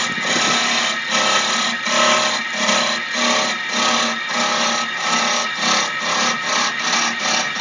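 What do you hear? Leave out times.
A hand-held turning tool cutting an areca palm stump spinning on a wood lathe: a continuous rough scraping with rapid irregular ticks as the shavings come off.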